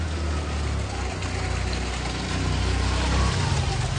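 Heavy rain hissing steadily on a flooded street, with a motor vehicle's engine running low and steady underneath; the hiss swells a little in the middle.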